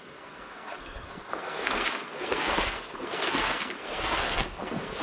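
Boots splashing through a shallow creek ford, a wading stride about every second, starting about one and a half seconds in after a faint steady hiss.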